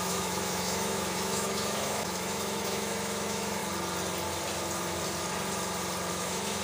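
Water running steadily from a tap or shower, an even hiss with a low steady hum beneath it.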